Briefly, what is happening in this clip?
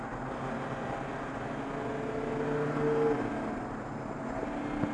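Race car engine running under load, heard from inside the stripped, caged cockpit.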